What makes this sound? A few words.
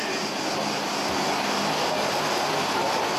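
engine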